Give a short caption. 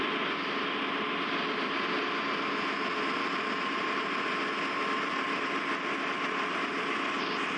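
Loud, steady machinery noise of a ship's engine room: an even rushing drone with a thin, steady whine running through it, unchanging in level.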